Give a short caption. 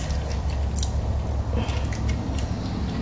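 Fingers picking and cracking Dungeness crab shell in a sauce-filled glass bowl.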